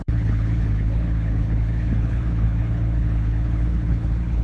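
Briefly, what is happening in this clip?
A vehicle driving on a muddy dirt road, heard in several short clips cut one after another.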